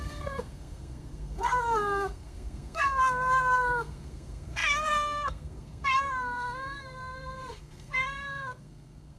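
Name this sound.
cat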